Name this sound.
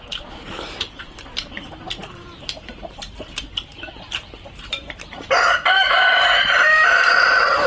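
rooster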